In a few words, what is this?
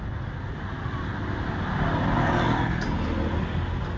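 road traffic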